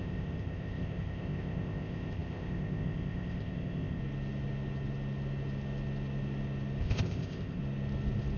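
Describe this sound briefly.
Steady drone of a car's engine and tyres on a snow-covered road, heard from inside the cabin, with a low hum held at an even pitch.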